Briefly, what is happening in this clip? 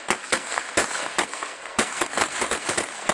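Aerial firework shells bursting in a rapid, unbroken barrage, with dense bangs overlapping a constant loud crackling.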